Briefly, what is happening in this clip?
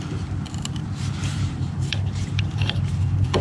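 Phillips screwdriver turning in the anodized metal gear shift extender tube on a Can-Am Ryker shifter, backing out the stainless steel screw: many scattered sharp metallic clicks and scrapes over a steady low hum.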